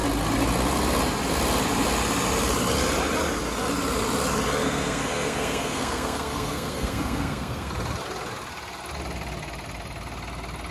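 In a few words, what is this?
tractor engine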